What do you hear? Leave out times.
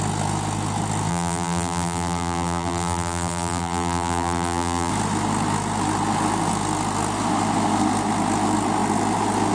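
Mahindra 475 DI tractor's diesel engine running as it works through deep mud on steel cage wheels.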